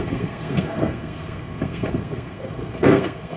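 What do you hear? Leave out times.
Plastic door and body of a child's ride-on toy car knocking as a toddler pushes the door open: a few separate knocks.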